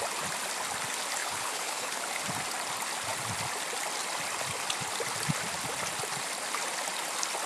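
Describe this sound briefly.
Small creek steadily trickling and gurgling over rocks.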